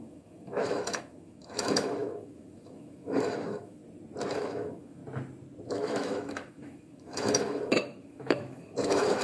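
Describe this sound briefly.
Scratch-built HO-scale brass decapod locomotive chassis run back and forth on the track.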